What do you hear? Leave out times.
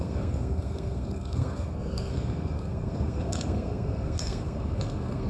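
Close-up eating sounds: roti prata torn by hand and chewed, with scattered small clicks and mouth smacks, over a faint steady hum.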